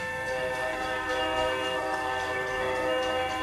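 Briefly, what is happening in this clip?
Diesel locomotive air horn blowing for the grade crossing.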